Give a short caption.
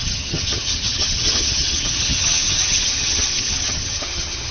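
Pieces of catfish frying on a hot grill, giving a steady, high sizzle with fine crackling.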